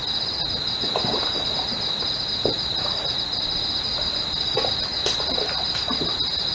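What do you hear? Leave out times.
A night-time insect chorus: a steady high-pitched trilling with a fast, even pulse. Soft, scattered knocks and rustles come through underneath now and then.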